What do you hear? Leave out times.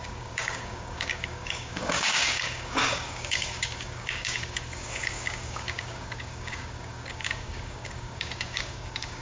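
Light metallic clicks and small scrapes of fingers turning a small screw by hand into an engine's ignition trigger-module mount.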